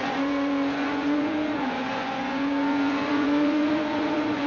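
Rally car engine heard from inside the cockpit, running hard at high, nearly steady revs. Its pitch dips briefly about two seconds in, then climbs back.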